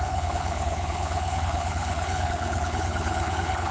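2014 Victory Cross Country's 106 cubic inch V-twin, fitted with a stage 1 kit, idling steadily with an even low pulse.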